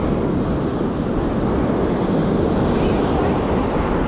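Steady rushing noise of wind buffeting the microphone, mixed with ocean surf.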